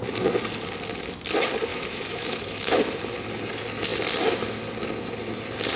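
Stick-welding arc from a giant 3/4-inch Cor-Met F25 electrode running at about 1000 amps DC: a loud, steady crackle and sizzle. It catches just after the start and swells louder several times.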